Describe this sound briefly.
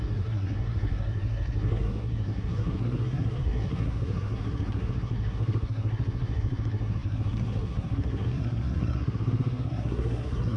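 CFMoto 400NK motorcycle's parallel-twin engine running while riding slowly over a rough dirt lane, picked up close from the rider's position.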